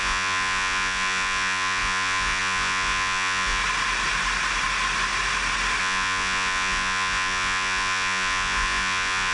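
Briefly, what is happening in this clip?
Steady, loud rush of wind over a camera mounted outside on the wing of a Diamond DV20 Katana light aircraft in cruise flight. A constant high tone runs through it, with no change in pitch or level.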